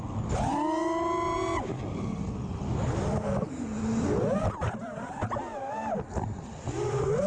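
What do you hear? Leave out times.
FPV freestyle mini quadcopter's brushless motors and props whining, the pitch sweeping up and falling back again and again as the throttle is punched and chopped, with a few sharp drops to low throttle.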